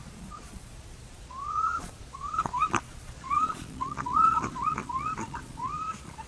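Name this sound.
animal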